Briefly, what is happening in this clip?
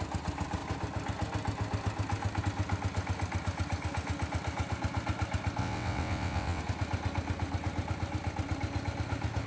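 Single-cylinder diesel engine of a three-wheeled công nông farm vehicle chugging steadily in a fast, even rhythm as it hauls a load of bricks.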